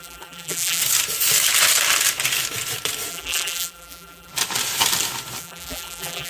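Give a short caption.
Paper crinkling and rustling as it is handled, in a few bursts.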